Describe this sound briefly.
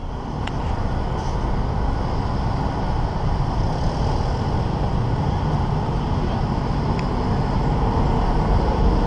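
Steady road noise of riding through city traffic.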